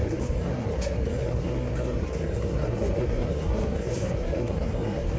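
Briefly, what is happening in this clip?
Inside the passenger car of a high-speed train running at speed: a loud, steady rumble with a constant hum and a few faint ticks.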